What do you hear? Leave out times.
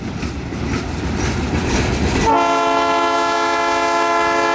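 Multi-chime horn of a Herzog rail and tie train's power car sounding four blasts, long, long, short, long, over the low rumble of its EMD 567 diesel prime mover.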